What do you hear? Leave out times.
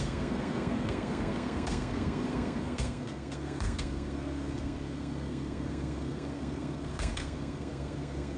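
Medicine balls hitting a wall in rotational throws: about half a dozen sharp thuds at uneven intervals, one of them a quick double, over a steady low hum.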